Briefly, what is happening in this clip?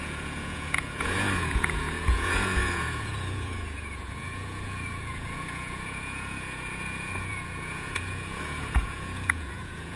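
ATV engine running over rough ground.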